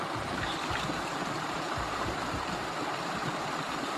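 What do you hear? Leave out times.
Small waterfall spilling over a low rock ledge into a shallow pool: a steady, unbroken rush of flowing water.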